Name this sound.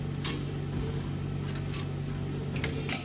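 wire bending machine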